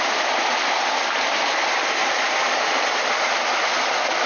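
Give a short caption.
Small forest stream running over rocks: a steady rush of flowing water.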